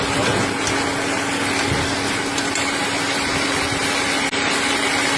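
Tomato sauce bubbling and sizzling in a frying pan around pork meatballs, over the steady hum of an induction cooktop. A single sharp tap about two and a half seconds in.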